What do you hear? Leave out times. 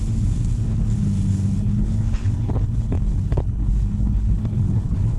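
Engine of a stage 1 tuned BMW heard from inside the cabin while driving off: a low steady drone whose pitch climbs and falls back several times as the car accelerates and shifts gear.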